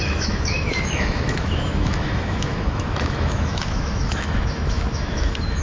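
Songbirds calling in trees: two runs of quick, short falling chirps, one just after the start and one about four to five seconds in, over a steady low rumble. Light footsteps on tarmac sound through.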